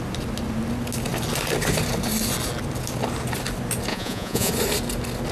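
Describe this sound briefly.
Folded paper sheets rustling and crinkling as they are handled and sewn onto cords with waxed thread, with scattered soft clicks and taps at irregular intervals over a faint steady hum.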